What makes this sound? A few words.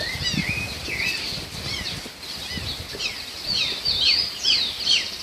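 birds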